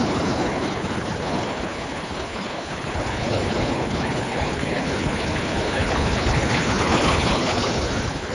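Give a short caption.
Atlantic surf: small waves breaking and washing up the sand.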